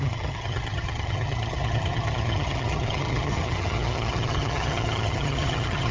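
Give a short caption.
Tractor engine running as it pulls a potato digger through the field.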